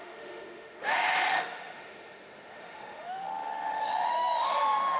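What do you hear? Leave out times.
A large crowd of students shouting together.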